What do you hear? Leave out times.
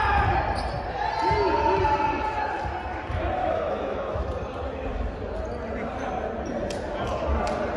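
Indoor volleyball rally: players calling out to each other, with sharp thuds of the ball being hit and landing on the hardwood floor, all echoing in a large gymnasium.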